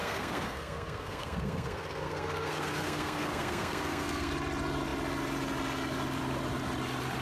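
Ocean surf washing, with wind buffeting the microphone. A steady motor hum comes in about two seconds in and carries on beneath the water sound.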